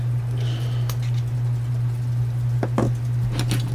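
A few light knocks and clicks of hand tools and small parts being handled on the workbench, the sharpest about three seconds in, over a steady low hum.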